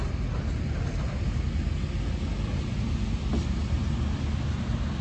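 Cement hopper wagons of a freight train rolling past on the rails with a steady low rumble, joined near the end by the diesel locomotive TR08 as it comes alongside.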